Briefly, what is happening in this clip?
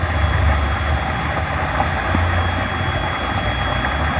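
Steady outdoor background noise: an even hiss with a low rumble that swells and fades a few times, and no distinct event.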